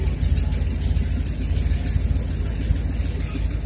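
A vehicle engine running low and steady as it pulls a rubber-tyred flatbed farm wagon past, with a fine, quick clicking rattle over it.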